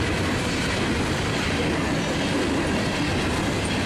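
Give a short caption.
Long string of freight cars, open-top coal hoppers and gondolas, rolling past at a steady speed: the steel wheels clickety-clack on the rails over a continuous loud rumble.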